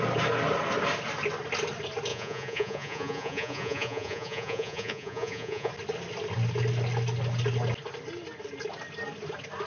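Running water, a steady rush with small wet clicks and splashes, dropping off about eight seconds in. A low hum sounds briefly near the start and again about seven seconds in.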